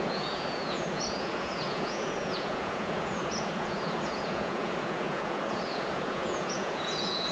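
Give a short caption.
Small birds chirping and calling over a steady outdoor hiss.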